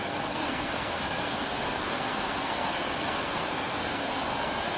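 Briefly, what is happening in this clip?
Gullfoss, a large two-tiered waterfall, sending a heavy flow of water down its cascades in a loud, steady rush that does not let up.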